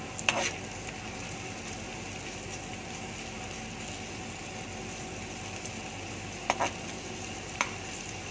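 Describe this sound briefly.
Chopped onion frying in a spoonful of oil in a metal frying pan: a steady sizzle.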